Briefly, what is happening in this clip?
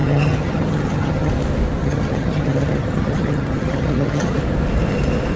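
City street ambience: a steady background of distant road traffic with indistinct voices of people nearby and a steady hum running through it.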